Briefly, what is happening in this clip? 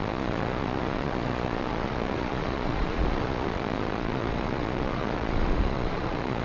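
Heavy typhoon surf and storm wind: a steady rush of breaking waves.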